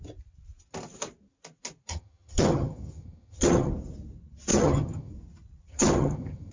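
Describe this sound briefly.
Light tapping and scraping of a chisel on timber.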